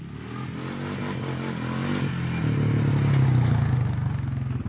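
Small engine of an off-road motor vehicle running out of sight, growing steadily louder to a peak about three and a half seconds in. Near the end it drops into a fast, even pulsing, as at low revs.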